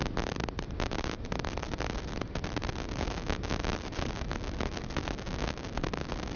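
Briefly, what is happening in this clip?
Heavy wind noise on the microphone as a Yamaha XMAX 300 scooter runs at about 115 km/h, with its single-cylinder engine and road noise droning underneath, steady throughout.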